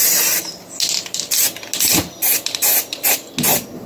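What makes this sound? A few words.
spray can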